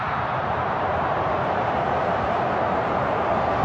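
Steady noise of a large football stadium crowd, many voices blended into an even roar with no single voice standing out.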